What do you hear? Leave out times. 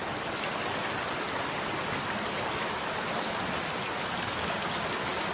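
Creek water running over rocks in a steady, even rush.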